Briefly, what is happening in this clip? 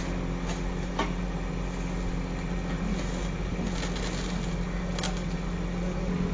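Bobcat E10 mini excavator's small diesel engine running steadily as the tracked machine creeps down a wooden plank ramp.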